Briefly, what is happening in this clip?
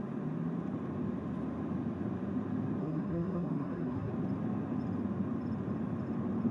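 Steady engine and road noise heard inside a car's cabin as it drives through city streets.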